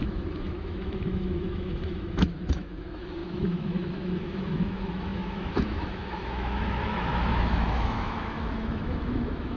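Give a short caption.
Steady rumble of wind and tyres on a bicycle ride along a road.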